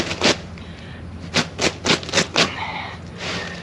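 Peanut plants rustling as a hand sweeps through the leaves in quick strokes, about three a second: a few at the start, a pause, then four more in the middle and a softer swish near the end.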